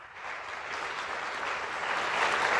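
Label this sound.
applause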